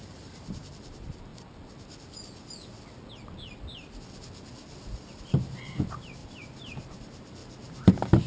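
Small birds chirping in two bouts of short downward-sliding notes. A metal kitchen strainer of damp paydirt being shaken over a plastic gold pan gives a few soft knocks in the middle and a louder cluster of knocks near the end.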